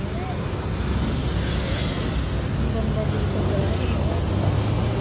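Steady road and engine noise heard from inside a moving car: a low hum with faint voices over it.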